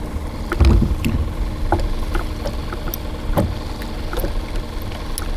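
Kayak drifting on choppy water: a steady low rumble of wind and water against the hull, with small clicks and knocks as a fishing rod and line are handled. There is one loud thump about a second in.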